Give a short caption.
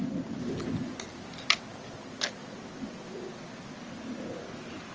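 Dog scratching at the rough bark of a fallen tree trunk: scattered sharp scrapes and clicks of claws on bark.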